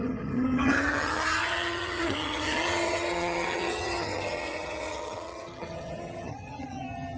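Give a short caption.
Car engine at a steady drone.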